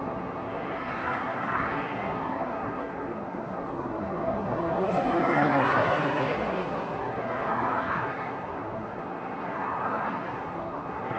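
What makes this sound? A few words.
turboprop aircraft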